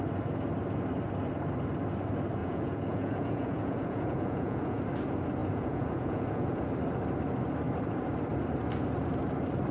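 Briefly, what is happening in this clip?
Diesel engine of a TAM medium tank running steadily, heard from on top of the hull as a loud, even drone.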